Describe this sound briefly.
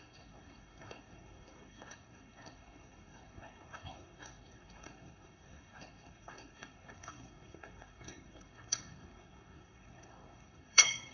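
Metal spoon scooping through fried rice in a bowl: soft scrapes and small clicks.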